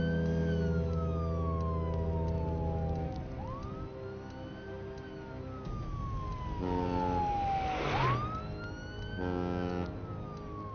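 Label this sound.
siren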